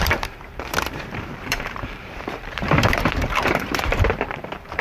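Footsteps crunching through dry leaf litter and cut brush, with twigs snapping underfoot in irregular clusters of crackles.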